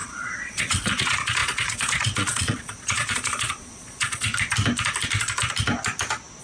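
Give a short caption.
Typing on a white backlit computer keyboard.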